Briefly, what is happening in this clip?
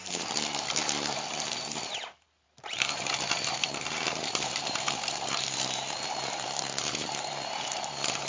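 Brush cutter running, with a high whine that wavers and dips now and then as the throttle changes.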